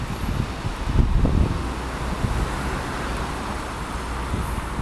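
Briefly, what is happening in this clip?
City street traffic from below: a steady wash of cars and a van driving past.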